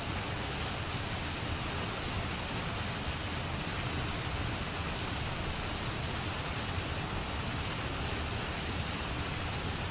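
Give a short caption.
Steady, unbroken rushing hiss, an even noise bed with no changes, used as the masking layer of a subliminal audio track.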